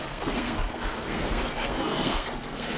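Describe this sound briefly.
Wind buffeting the microphone and water splashing beside a boat.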